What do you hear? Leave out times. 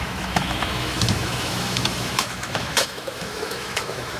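Skateboard wheels rolling on concrete.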